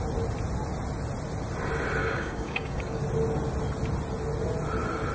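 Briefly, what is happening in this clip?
Low background noise.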